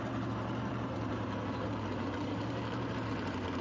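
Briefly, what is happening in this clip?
A gasser drag car's race engine idling loudly and steadily, its note wavering briefly a couple of times.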